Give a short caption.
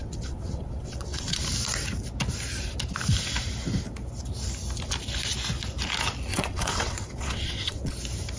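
A sheet of origami paper being folded and creased by hand.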